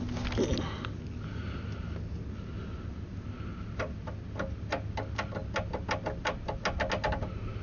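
A steady low hum with a run of quick, light clicks or taps, about four a second, through the second half.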